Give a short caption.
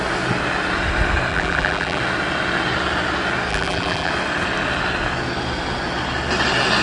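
Radio receiver hissing with static on the CB band between transmissions, over a low steady hum and faint wavering tones.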